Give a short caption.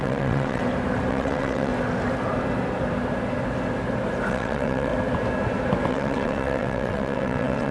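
The ferry MV Salish Orca approaching across the water, its engines and machinery a steady low drone with a few held humming pitches.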